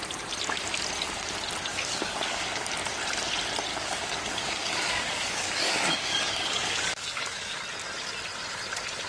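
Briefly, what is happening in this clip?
Whole red bananas, skins on, deep-frying in a black iron kadai of hot oil: a steady sizzle full of dense, fine crackling.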